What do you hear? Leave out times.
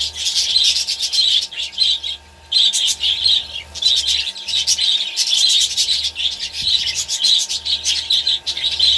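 Budgerigars chattering and warbling in a continuous run of fast, high chirps with only brief breaks, typical budgie courtship chatter from a pair billing beak-to-beak.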